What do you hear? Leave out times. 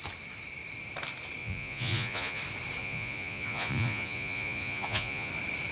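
Crickets and other night insects.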